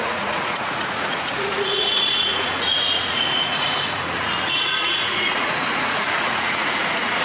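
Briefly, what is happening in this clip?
Steady street traffic noise from a busy road, an even continuous wash of passing vehicles.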